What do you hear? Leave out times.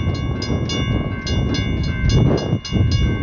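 Diesel rumble of an approaching EMD GP40-2 locomotive, its turbocharged V16 two-stroke engine working as it leads a freight train, swelling and easing irregularly. Several steady high-pitched tones sound continuously over it.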